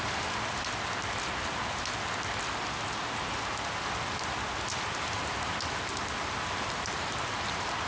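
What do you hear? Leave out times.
Steady rain falling.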